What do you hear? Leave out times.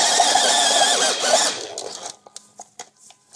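Electric drill running, its bit boring through a metal O2 sensor spacer held in locking pliers.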